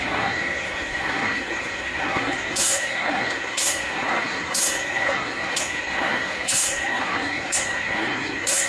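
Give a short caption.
Circular-blade sharpening machine running: a steady motor hum with a constant high whine and a regular mechanical pulse.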